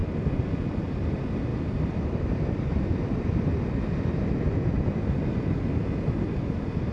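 Kawasaki Ninja 300 motorcycle cruising at a steady speed: an even, low rush of wind on the microphone mixed with engine and road noise, holding steady with no revving or gear changes.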